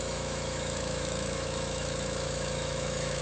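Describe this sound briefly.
Norwood HD36 portable bandsaw mill running steadily under load, its engine and blade cutting along a 16 ft pine log, with a constant high whine over the engine note.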